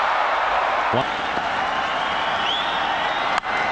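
Stadium crowd noise from a cricket ground, steady cheering and applause after a boundary shot, with a short sharp click about three and a half seconds in.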